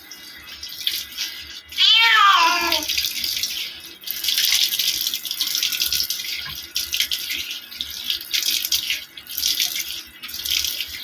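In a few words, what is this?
cat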